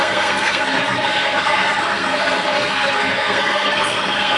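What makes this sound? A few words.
motor-generator rig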